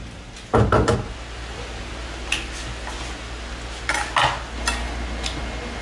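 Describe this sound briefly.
Wooden spatula stirring chicken wings in a simmering coconut-milk sauce, knocking and scraping against the pan in short irregular clusters, over a faint sizzle of the sauce.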